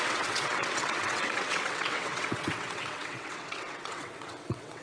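Audience applause that dies away gradually, with a single sharp knock near the end.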